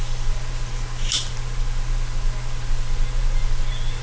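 A steady low hum, with a single sharp click about a second in.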